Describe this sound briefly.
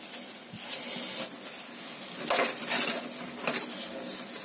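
Metal tweezers and a glass beaker being handled: a few sharp clinks and knocks with scraping between them, as a chunk of sodium is fished out of the ethanol.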